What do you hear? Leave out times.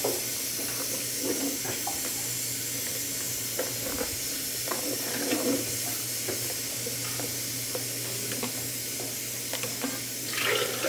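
Chile and tomato sauce boiling hard in a pot, a steady bubbling hiss, with a metal spoon stirring and knocking against the pot now and then.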